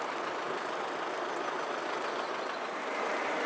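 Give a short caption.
Volvo heavy truck pulling a loaded low-loader trailer drives past.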